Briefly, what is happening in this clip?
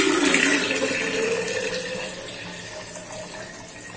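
Water poured from a jug into a glass pitcher.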